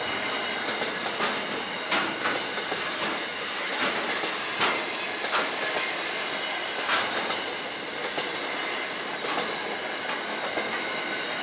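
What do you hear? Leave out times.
Container wagons of a long intermodal freight train rolling past: a steady rumble and rattle of steel wheels on rail.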